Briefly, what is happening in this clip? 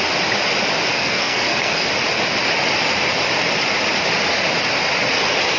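Mountain stream rushing over rock: a steady, loud wash of white water.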